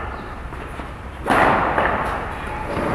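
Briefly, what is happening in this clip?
Badminton rackets striking a shuttlecock in a rally: a few sharp hits.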